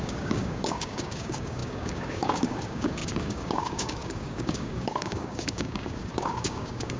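Tennis rally: a ball hit back and forth with rackets, a sharp pop from the strings about every second and a half, over a low steady arena hum.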